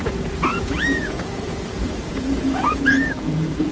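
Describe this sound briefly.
Newborn Siamese kittens mewing.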